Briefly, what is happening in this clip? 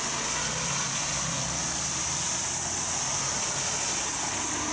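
Cars driving past one after another on a wet road: engines and the hiss of tyres on wet asphalt, with a steady high hiss underneath throughout.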